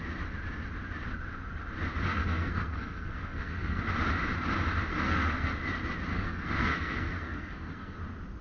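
Muffled wind and road noise on a bicycle-mounted camera's microphone while cycling, swelling louder through the middle.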